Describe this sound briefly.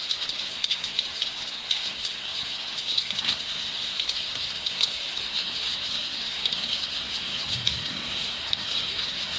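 Steady rain falling, with many sharp clicks of drops striking hard surfaces.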